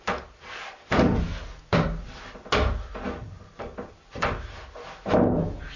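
Wooden sauna bench boards being handled and set down on their supports: a series of sharp wooden knocks and thuds, roughly one a second.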